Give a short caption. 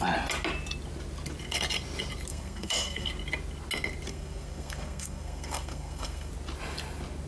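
Cutlery clinking and scraping against china plates and teacups in scattered, irregular light clinks, over a faint steady low hum.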